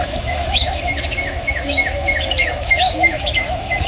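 Birds chirping in the trees, a quick steady series of short high notes, about four a second.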